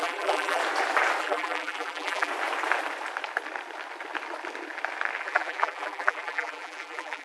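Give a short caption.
Bicycle tyres crunching over a loose gravel path: a steady crackle with scattered sharper clicks of stones.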